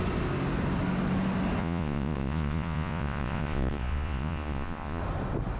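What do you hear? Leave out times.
Diesel truck engine running steadily close by, with a wheel loader working nearby.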